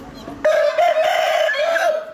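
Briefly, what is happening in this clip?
Roosters crowing.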